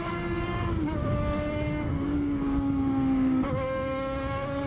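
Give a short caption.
Yamaha XJ6's inline-four with a 4-into-1 straight-pipe exhaust, heard from the rider's seat, revving hard through the gears.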